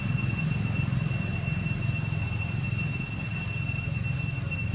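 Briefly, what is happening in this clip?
Steady low rumble with a thin, unchanging high-pitched whine over it, no distinct calls or knocks.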